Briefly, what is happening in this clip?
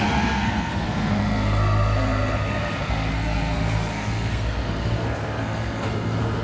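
Motor vehicle engine running close by.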